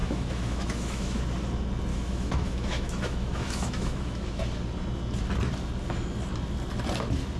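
A cardboard rifle box being set down on a counter and its lid opened, giving a handful of scattered dull knocks and scrapes of cardboard over a steady low hum.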